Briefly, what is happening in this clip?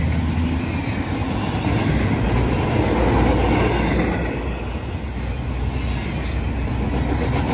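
Double-stack intermodal container train rolling steadily past, its well cars rumbling and rattling with continuous wheel clatter over the rail joints.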